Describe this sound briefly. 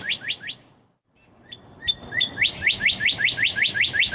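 Male northern cardinal singing: three phrases of rapid, evenly repeated down-slurred whistles, each opening with a few slower notes, separated by pauses.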